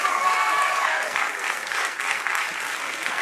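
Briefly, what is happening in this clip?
Audience applauding.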